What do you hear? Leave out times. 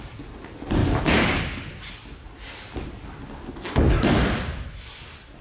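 Heavy thumps of a body hitting tatami mats during aikido throws and breakfalls, with a rustle of gi and hakama.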